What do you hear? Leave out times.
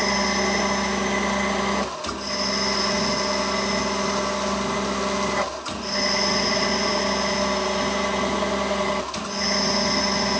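Metal lathe running under power feed while an insert cuts a 20 × 1.5 mm thread, pass after pass: a steady gear whine with higher steady tones from the cut.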